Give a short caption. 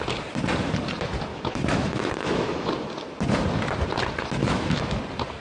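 Aerial firework shells from a Setti Fireworks display bursting in a dense, continuous barrage.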